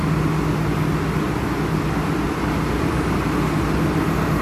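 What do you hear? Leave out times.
Interior running noise of an MTR M-Train metro car in motion, heard from inside the carriage: a steady rumble of wheels on the rails with a steady low hum.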